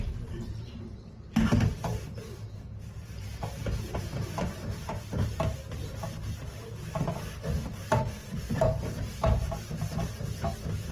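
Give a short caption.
Dishes being washed by hand in a stainless-steel sink: tap water running and splashing, with metal bowls and pots knocking and clinking against each other and the sink.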